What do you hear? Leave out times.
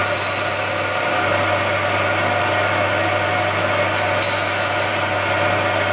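Bridgeport milling machine running, its 3/8-inch end mill cutting a slot into a cast iron piston with the cutter plunged down at intervals.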